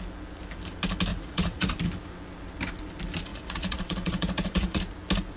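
Typing on a computer keyboard: irregular runs of quick keystrokes with short pauses between them, as text is typed and erased in a flashcard entry.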